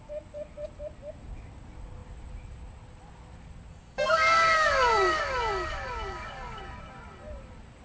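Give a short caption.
White-eared brown dove calls.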